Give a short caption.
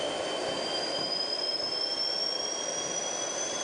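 Three small jet turbines running together with a loud, steady rushing roar. Their separate high whines climb slowly in pitch one after another as the turbines spool up during warm-up.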